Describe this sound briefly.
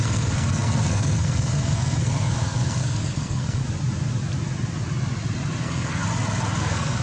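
A motor vehicle engine running steadily, a constant low rumble.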